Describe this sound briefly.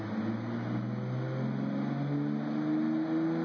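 Hyundai Genesis Coupe's engine and exhaust running on a chassis dynamometer during a tuning session.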